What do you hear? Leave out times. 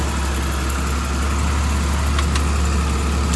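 Spreader truck's engine running steadily, heard from inside the cab as a deep drone while it drives across a rough pasture, with a few light clicks.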